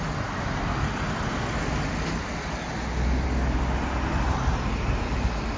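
City street traffic with a vehicle's low engine rumble that grows louder a little over two and a half seconds in.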